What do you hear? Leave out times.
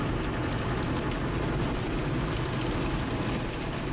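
Loud, steady rush of wind-driven rain and gusts against a moving car, heard from inside the cabin, with road noise beneath.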